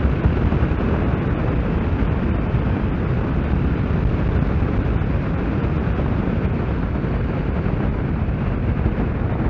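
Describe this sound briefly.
Steady wind rush and rumble from riding a Kawasaki Z750S at road speed, its inline-four engine running underneath the wind noise on the microphone.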